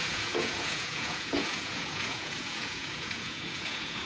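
Fresh green peas and chopped onion sizzling steadily in hot oil in a nonstick frying pan, with three short scrapes of a wooden spatula stirring them in the first two seconds.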